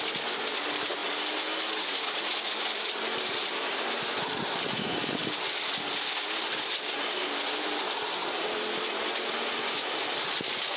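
Audi Quattro Group B rally car's turbocharged five-cylinder engine working hard, its revs rising and falling as it drives the stage, heard from inside the cabin. Under it runs a constant hiss and patter of gravel thrown up against the underbody.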